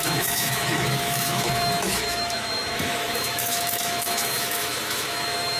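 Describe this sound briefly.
Bissell vacuum cleaner running with a steady motor whine while sucking up crunchy debris, the bits crackling and clattering as they go up the wand.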